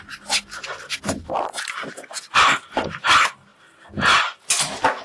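Loud, irregular dog-like panting and huffing with some rough growl-like sounds, the strongest huffs coming about two and a half, three and a half and four and a half seconds in.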